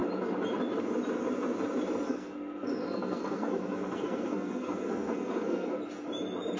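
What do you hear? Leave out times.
Radio-controlled Volvo excavator model running, a steady mechanical whine with a hum beneath it whose pitch wavers as the boom and arm move.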